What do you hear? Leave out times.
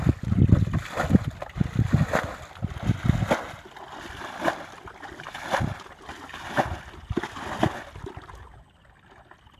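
Muddy water being bailed out of a shallow ditch pool with a plastic bucket.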